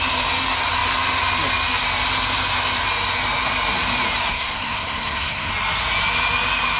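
Electric track motors and gearboxes of a Huina radio-controlled excavator whining as it drives and turns on its tracks, the pitch sliding up and down with the throttle.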